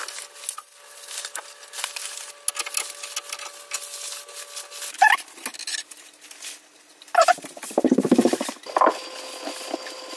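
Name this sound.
pipe handling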